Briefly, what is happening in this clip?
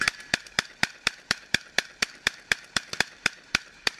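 Fostech Origin 12 semi-automatic 12-gauge shotgun fired as fast as possible from a 30-round drum.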